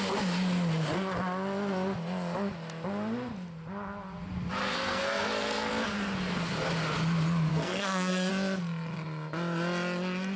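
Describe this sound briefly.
Rally cars on a closed stage revving hard, with the engine pitch rising and falling repeatedly as they brake, change gear and accelerate through a tight junction, and tyres squealing.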